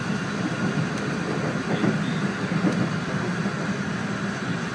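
Running noise heard inside the cabin of an E4 series Max Shinkansen train: a steady low drone under an even rushing hiss.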